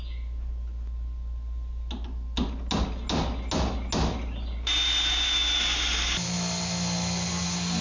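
A run of sharp hammer taps on a punch, marking the hole centre in an aluminium flat-bar bracket held in a bench vise. About four and a half seconds in, a cordless drill starts and runs steadily with a high whine, drilling the hole through the aluminium.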